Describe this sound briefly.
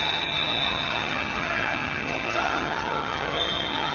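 Crowd hubbub in a gymnasium: many spectators talking and calling out at once, a steady blur of voices with no single speaker standing out.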